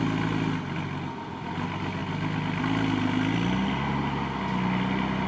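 Mercedes-Benz Unimog's engine working through deep mud: the revs fall away shortly after the start, stay low for a moment, then climb again about three and a half seconds in and hold steady at a higher pitch.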